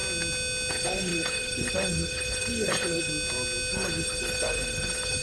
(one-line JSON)
{"title": "Rambouillet, France - Doorbells problem", "date": "2019-01-01 17:00:00", "description": "Walking in the Rambouillet city, I was intrigued by a curious sound. It's a doorbell problem. I stayed behind and recorded the unpleasant whistling. An old lady explains me it doesn't work and bawls out her small dog.", "latitude": "48.64", "longitude": "1.83", "altitude": "155", "timezone": "GMT+1"}